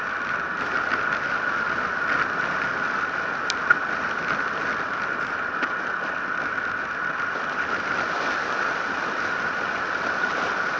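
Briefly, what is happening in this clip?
Steady rush of wind and tyre noise from a road bike coasting downhill at speed, heard through an action camera's microphone.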